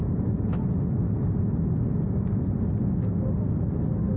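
Steady, loud, low cabin roar of an Airbus A330-200 in flight shortly after takeoff: jet engine and airflow noise heard from a window seat. Two faint clicks come about a second in and again past the three-second mark.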